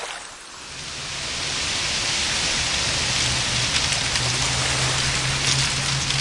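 Wind blowing: a rushing noise over a low rumble, beginning about half a second in and growing louder over the next few seconds.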